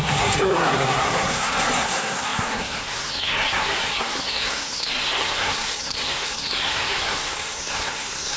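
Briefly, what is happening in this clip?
A diesel-hauled passenger train passing close at speed.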